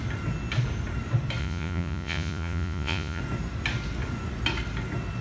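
Steady low mechanical rumble with a regular clack a little more than once a second and a faint steady whine.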